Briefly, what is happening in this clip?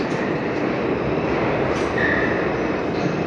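New York City (6) R62A subway train running on the track, its rumble easing off gradually.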